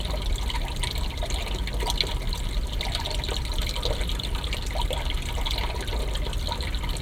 audresseles, meeresufer bei ebbe, wasserrückfluss
morgens am meeresufer bei ebbe, wasserrückfluss in der steinigen ebbelandschaft
fieldrecordings international:
social ambiences, topographic fieldrecordings